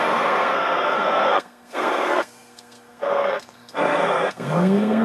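A Kris 23+ tube CB base transceiver's receiver hissing with static from its speaker as the channel selector is turned. The hiss cuts out three times for about half a second. Near the end a signal comes in as a whistle that rises and then holds steady.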